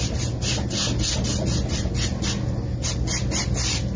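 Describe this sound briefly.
Paintbrush scrubbing chalk-style paint onto a wooden bookshelf.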